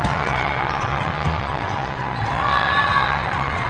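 Volleyballs being struck and bouncing, a few sharp smacks over a steady hubbub of voices, echoing in a large hall.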